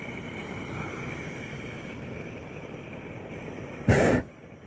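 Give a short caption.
Hot-air balloon propane burner fired in short blasts.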